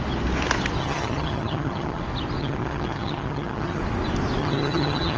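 Canada goose goslings peeping in short, high chirps scattered all through, over a steady low rumble of background noise.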